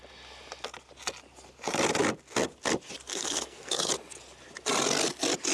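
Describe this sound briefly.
Cardboard packaging of a Starlink dish box being torn and pulled open.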